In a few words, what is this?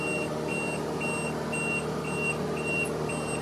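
reversing alarm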